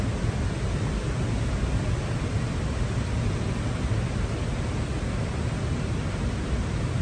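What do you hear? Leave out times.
Steady rushing noise, heaviest in the low rumble and unchanging throughout, with no distinct motor whine or knocks standing out above it.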